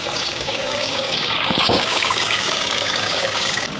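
Salt brine poured from a stainless-steel bowl over cut lamb pieces in a large steel basin, splashing steadily, to soak the meat before roasting. Two sharp knocks sound a little under two seconds in.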